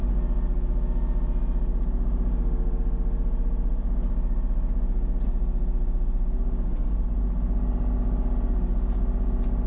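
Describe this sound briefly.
Kubota KX033-4 mini excavator's diesel engine running steadily while the boom and bucket work through brush, its pitch shifting a little now and then.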